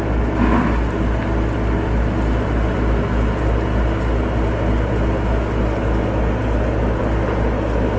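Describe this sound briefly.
Steady low mechanical hum, as of a fan or appliance running.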